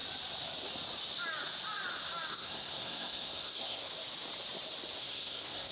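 A crow cawing a few harsh times in quick succession, about one and a half seconds in, over a steady high hiss.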